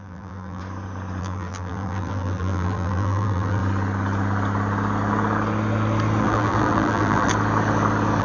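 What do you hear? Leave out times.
Truck engine running as the truck drives along, heard from its open cargo bed.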